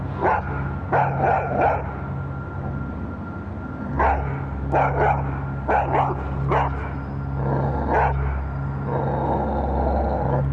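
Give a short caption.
Belgian Malinois barking repeatedly in short runs of two to four sharp barks, aggressive barking at a trainer.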